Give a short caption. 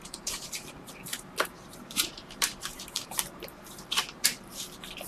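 Trading cards being handled, sorted and slid into clear plastic sleeves.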